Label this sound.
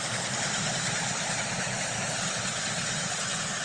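vehicle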